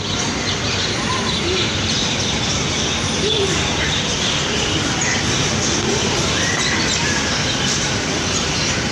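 Steady outdoor background noise with faint, scattered bird chirps.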